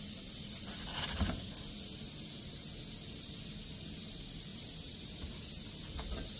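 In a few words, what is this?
hiss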